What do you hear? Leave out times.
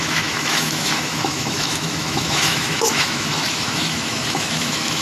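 Ground meat, sliced hotdogs and ham sizzling in a nonstick frying pan.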